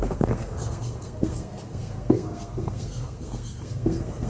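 Marker pen writing on a whiteboard: faint, short scratching strokes and taps, a few in a row.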